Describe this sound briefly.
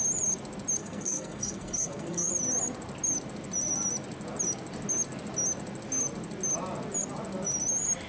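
Jaquet Droz Charming Bird singing-bird automaton wristwatch warbling.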